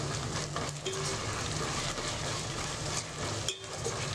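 Sliced onions, green chillies and whole spices sizzling in hot oil and ghee in a steel pot, stirred with a steel ladle. There is a brief break near the end.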